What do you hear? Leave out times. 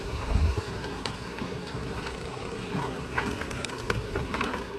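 Demolition work on a corrugated metal roof: scattered knocks and clanks of roofing being pried and handled, over a steady low hum.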